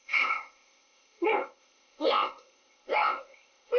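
Two women's voices from a television speaker trading short shouted one-word exclamations, four in quick succession about a second apart. A long falling cry begins right at the end.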